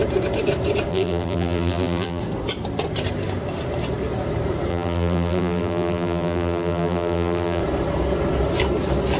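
Long metal spatula scraping and tossing fried rice around an aluminium wok, with bursts of scraping strokes at the start and again about eight and a half seconds in, over a steady roar.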